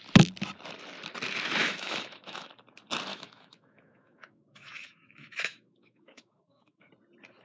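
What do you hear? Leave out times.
Crinkling, rustling handling noise of packaging and the phone.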